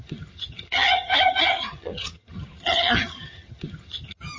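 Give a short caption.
Recorded animal cries: three bursts of rapid pulsed calls.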